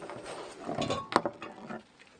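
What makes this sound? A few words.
metal clanking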